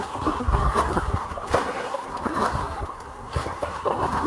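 Double-bladed paddle strokes splashing into river current beside an inflatable packraft, over rushing water, with a repeated slap and swish as each blade dips in.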